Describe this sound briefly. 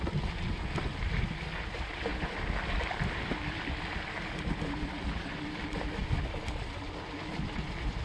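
Wind buffeting the microphone over the rumble of a fat-tyre electric bike rolling along a soft, grassy trail, with frequent knocks and rattles as the bike jolts over bumps.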